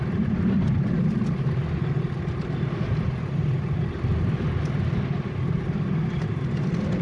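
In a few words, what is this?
background rumble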